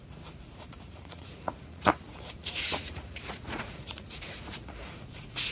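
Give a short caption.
Paper pages of a thin printed workbook being turned and handled: quiet, repeated rustles and flicks of paper, with a few sharper snaps of a page.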